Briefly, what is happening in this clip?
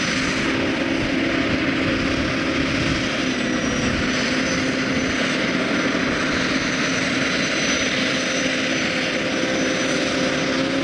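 A Claas self-propelled forage harvester and a Case IH tractor hauling a silage trailer, both running steadily while maize is chopped and blown into the trailer. The sound is a continuous machinery drone with a thin high whine, its engine pitch drifting slowly up and down.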